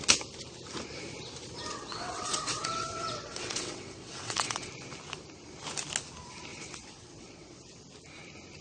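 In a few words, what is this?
hoe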